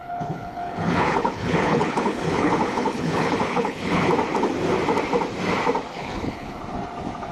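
A level-crossing warning bell rings steadily, then is drowned out about a second in as a Tobu 60000 series electric train passes close by. Its wheels clatter over the rail joints in a regular rhythm, and the clatter dies away after about six seconds.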